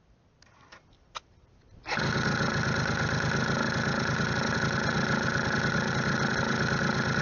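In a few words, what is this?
ATV engine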